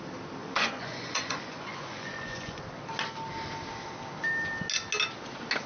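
Steel burnisher clicking against the edge of a thin steel scraper made from an old Japanese saw blade, while a hook is being turned on it: about nine sharp, irregular metallic clicks, a few of them leaving the blade ringing briefly.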